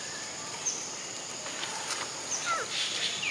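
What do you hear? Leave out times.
Insects, crickets or cicadas, keep up a steady high drone.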